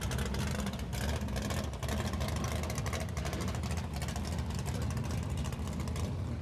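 Drag race cars' engines idling in line, the nearest with a loud, uneven crackling exhaust beat over a deep low rumble. The crackle fades near the end as that car pulls away, and the low rumble of the other engines carries on.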